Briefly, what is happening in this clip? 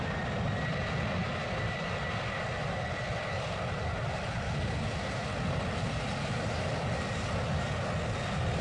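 Airbus A330 airliner's twin jet engines at take-off power during the take-off roll.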